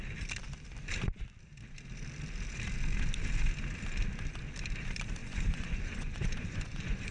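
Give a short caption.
Mountain bike riding down a dirt and gravel trail: tyres rolling and crunching over the surface, with the frame rattling and knocking over bumps and wind rumbling on the microphone.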